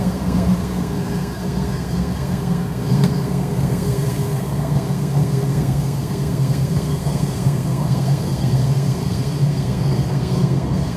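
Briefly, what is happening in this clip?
Ottawa O-Train Confederation Line light rail car (Alstom Citadis Spirit) running at speed, heard from inside.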